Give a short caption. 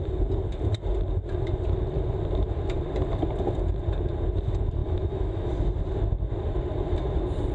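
Steady wind noise buffeting the microphone of a camera on a road bike ridden at race speed, with a continuous hum from the tyres on asphalt.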